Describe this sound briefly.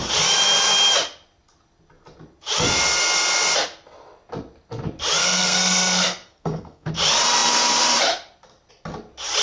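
Electric drill-driver driving M4×12 screws into the terminal blocks of a battery case front panel.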